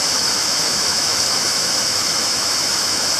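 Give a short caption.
Steady outdoor night ambience.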